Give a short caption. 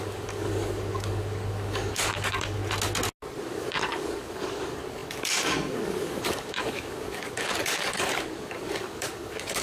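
Working LEGO L96A1 model sniper rifle being cocked and fired by hand: a stream of plastic LEGO clicks and clacks from its mechanism.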